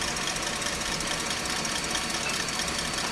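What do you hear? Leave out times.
Electric stand mixer running steadily at high speed, its whisk beating heavy cream in a steel bowl.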